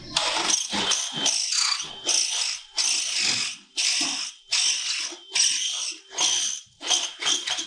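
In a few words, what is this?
drill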